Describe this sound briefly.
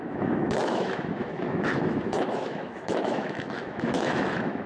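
Fireworks going off all around: irregular sharp bangs and crackles, several close together at times, over a continuous din of many more distant ones.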